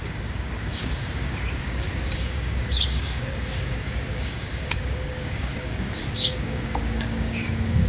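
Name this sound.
bird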